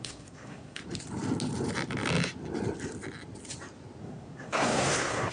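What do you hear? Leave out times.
Handling noise: a few faint clicks.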